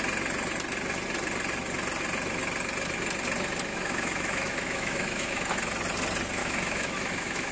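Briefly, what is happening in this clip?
Escort tractor's diesel engine running steadily under load as it pulls a disc plough through soil.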